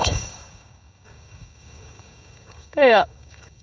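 A golf driver striking a ball off the tee: one sharp crack about a quarter second in, fading quickly. A brief voice with a falling pitch follows about three seconds in.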